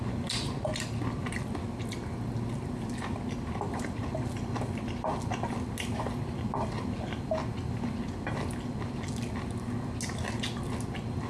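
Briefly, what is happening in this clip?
Close-up eating sounds: chewing and biting of bibimbap, with a spoon and chopsticks clicking and scraping against a stainless steel bowl in scattered short ringing clinks. A low steady hum runs underneath.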